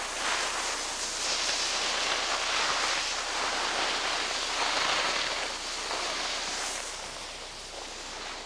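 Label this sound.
wind noise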